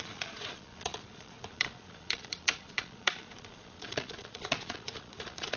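Screwdriver turning out the small display-hinge screws of a laptop: irregular light clicks and ticks, a few a second.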